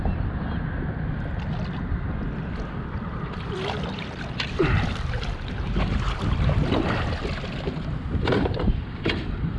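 Water splashing as a sheepshead is scooped up in a landing net beside a kayak, followed by a few sharp knocks as the net and fish come down on the kayak's plastic deck, over a low steady rumble.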